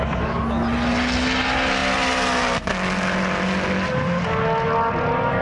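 Time attack race car engines running hard on track: one car's engine note sags slowly in pitch as it passes and pulls away. About two and a half seconds in it cuts abruptly to another car's engine, which gets louder near the end.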